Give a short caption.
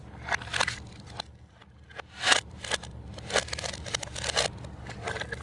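A plastic toy knife cutting apart plastic toy fruit and vegetables whose halves are held together by Velcro. The Velcro tears apart in a string of short, crackly scratching rips.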